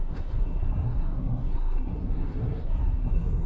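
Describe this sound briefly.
Alexander Dennis Enviro400 double-decker bus heard from inside while driving: a steady engine drone and road noise.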